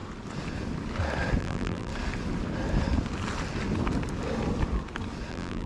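Wind buffeting the camera microphone over the rumble of a Trek Fuel EX 8 mountain bike's tyres rolling along a dirt forest trail, with frequent light clicks and rattles from the bike.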